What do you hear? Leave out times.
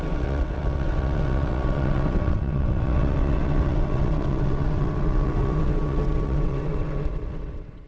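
A 50-horsepower outboard motor running steadily at speed, pushing a boat on plane.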